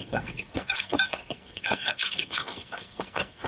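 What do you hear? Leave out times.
Close-miked eating.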